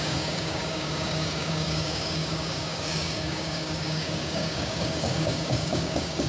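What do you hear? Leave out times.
Loaded iron-ore freight wagons rolling past: a steady rumble and hiss of steel wheels on the rails.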